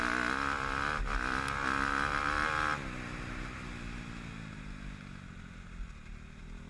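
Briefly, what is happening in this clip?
Dirt bike engine running under the rider's throttle, its pitch rising and falling as it accelerates, shifts and backs off.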